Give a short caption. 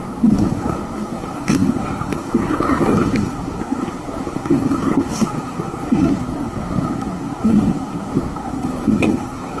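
Underwater sea ambience picked up by a submerged camera: water sloshing and rushing.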